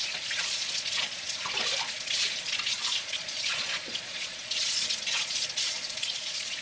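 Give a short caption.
Kitchen tap running cold water into the sink as raw pork spare ribs are rinsed under it, with a steady rush broken by uneven splashes.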